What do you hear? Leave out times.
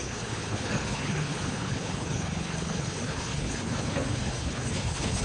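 Steady road-traffic noise and street ambience with a low rumble.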